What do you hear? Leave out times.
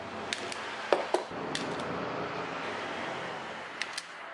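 Handling noise from wiring hand tools, a wire stripping and crimping tool among them.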